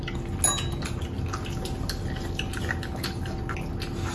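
People chewing and biting fried chicken: a run of small wet mouth clicks and smacks, with one sharper click about two-thirds of a second in, over a faint steady hum.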